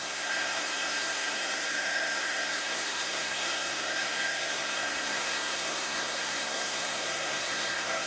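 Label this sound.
hair dryer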